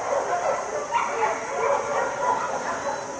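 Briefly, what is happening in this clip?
A dog barking over and over in quick succession, with no real pause.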